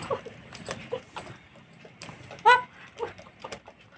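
Alexandrine parakeet giving a few short calls, the loudest about two-thirds of the way in, among soft scattered clicks.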